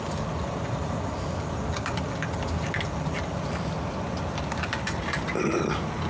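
Raccoons eating dry kibble: scattered small crunching clicks, with one short, louder sound about five and a half seconds in.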